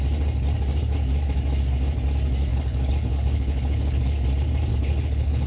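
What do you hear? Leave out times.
Big-tire drag race car's engine started, heard from inside the car.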